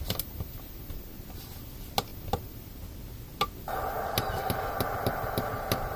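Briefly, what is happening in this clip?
Plastic buttons on a Sony ICF-C707 Dream Machine clock radio clicking under a finger, press after press.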